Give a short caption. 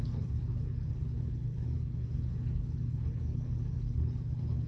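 Ceiling fan running, a steady low hum.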